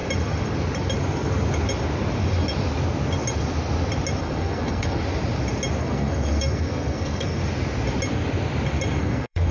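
Street ambience: a steady rumble of traffic and wind on the microphone, with faint, bright clinking ticks repeating roughly once or twice a second. The sound cuts out for a moment near the end.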